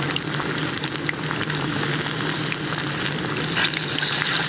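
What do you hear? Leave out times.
Besan-battered egg and potato fritters deep-frying in hot oil in a steel pan.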